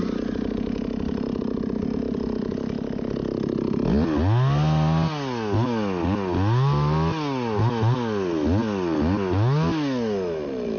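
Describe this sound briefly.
Single-cylinder two-stroke dirt bike engine, a KTM 300 XC-W TPI, ridden on a steep trail. It is revved up and down in quick throttle bursts, in several clusters, with lower, steadier running in between.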